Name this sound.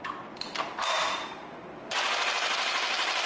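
airsoft rifle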